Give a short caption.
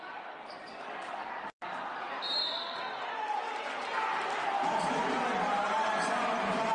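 Basketball game in a reverberant gymnasium.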